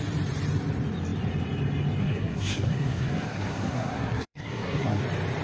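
Steady low outdoor rumble with no speech, with a faint tick about halfway through; the sound cuts out for a moment near the end.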